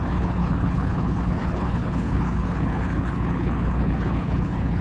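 Steady low hum of a running engine, unchanging throughout, over a faint haze of outdoor noise.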